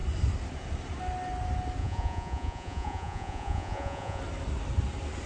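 Wind rumbling on the microphone, with a few faint, steady whistled notes at different pitches in the middle.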